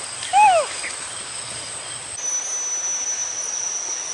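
A baby macaque gives one short call about half a second in, its pitch rising slightly then falling. Behind it a steady high-pitched insect drone runs on.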